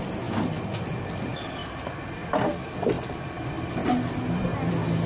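Steady low engine hum of passing traffic, swelling near the end, with two sharp knocks about half a second apart in the middle.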